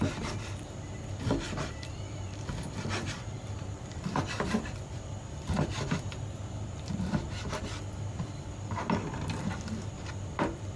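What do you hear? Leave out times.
Large chef's knife slicing raw chicken breast on a plastic cutting board: irregular knocks of the blade striking the board.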